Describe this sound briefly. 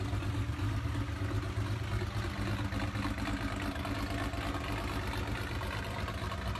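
A twin-engined, turbocharged VW Golf drag car idling loudly and steadily, a deep rumble that neither revs nor changes much.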